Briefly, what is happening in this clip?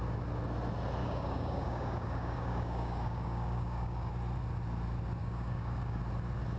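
Motorcycle engine running under way on a red cruiser, over a steady rushing noise.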